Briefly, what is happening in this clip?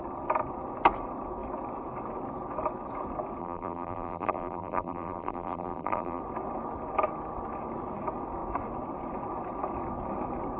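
Steady wind and tyre noise from a camera riding along a paved street.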